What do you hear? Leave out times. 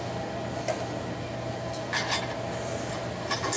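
A large NPT tap being turned by hand in a two-stroke cylinder's spark plug hole, cutting new threads: scattered metallic clicks and scraping over a steady background hum.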